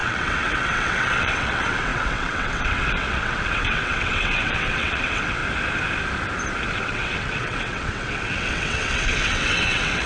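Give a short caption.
Steady rushing wind and tyre noise from a road bike riding along a road, swelling gently a couple of times.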